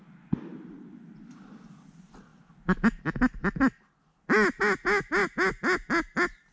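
Duck call blown in two runs of quacks: a quick burst of about six about two and a half seconds in, then a longer series of about nine loud, evenly spaced quacks.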